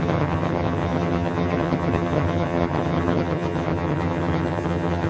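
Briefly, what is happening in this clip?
Tank's diesel engine running steadily, heard from on the tank.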